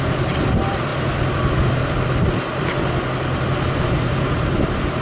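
Steady low hum of a vehicle engine idling, with outdoor noise around it.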